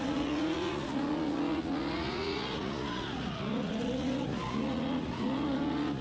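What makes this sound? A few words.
drift car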